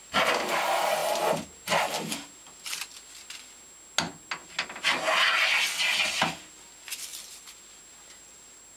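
Stanley No. 72 chamfer plane shaving a chamfer along a wooden board's edge: a series of rasping cutting strokes, two of them long, the blade hissing through the wood. The strokes stop about seven seconds in, leaving only a faint tick.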